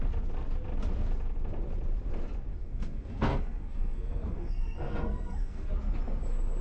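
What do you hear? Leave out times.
Cabin noise of a MAN Lion's City city bus slowing to a stop: a steady low engine and road rumble.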